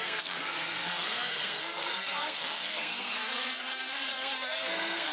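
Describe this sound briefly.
Several 1/5-scale gas RC trucks' small two-stroke engines revving up and easing off as they race, their pitches rising and falling over one another.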